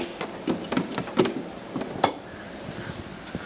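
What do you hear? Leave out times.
Small high-voltage static sparks snapping from the charged face of a CRT television to a fingertip and metal pin: an irregular run of sharp cracks.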